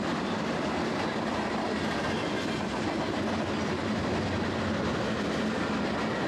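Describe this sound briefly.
A mixed freight train of covered hoppers, tank cars and boxcars rolling past at close range: a steady, loud rumble of steel wheels on rail.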